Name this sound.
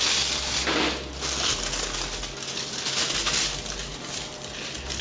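hair dryer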